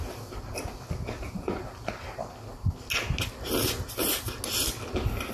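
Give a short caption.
Close-up eating sounds of a person chewing a mouthful of noodle stew.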